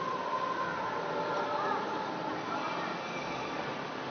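Echoing ambience of a large glass-roofed indoor hall: a steady din of distant voices and footfall noise, with a held whine in the first second that fades out.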